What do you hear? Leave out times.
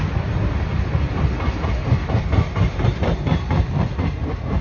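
Goods train of open-top freight wagons rolling past, wheels clattering on the rails over a steady low rumble.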